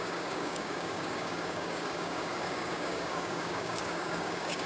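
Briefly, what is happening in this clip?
Slow-moving freight train: a steady rumble and hiss of wheels on rail with a low steady hum and a few faint clicks.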